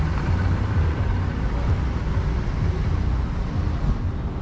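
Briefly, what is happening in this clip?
Steady low rumble of wind buffeting the microphone of a camera worn by a rider on a walking horse.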